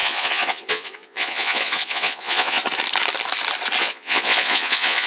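Plastic hockey-card surprise bag crinkling as it is handled and torn open: a dense, continuous crackle of the wrapper, broken by two short pauses.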